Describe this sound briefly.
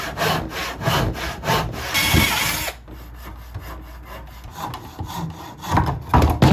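Hand saws cutting through a slice of log: runs of quick back-and-forth strokes from a backsaw in a plastic mitre box, and later a coping saw.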